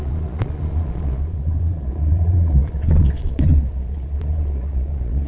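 Low steady rumble of a car driving slowly, heard from inside the cabin, with scattered light clicks and rattles, several in quick succession at the start.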